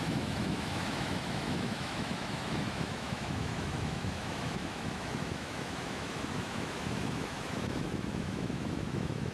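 Ocean surf breaking over a rocky shoreline at high tide: a steady wash of crashing and seething water, easing slightly near the end.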